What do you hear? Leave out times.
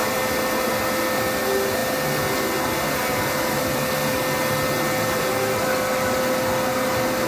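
Asquith Butler CNC horizontal boring mill's spindle driving an end mill through timber: a loud, steady machining noise with a constant whine.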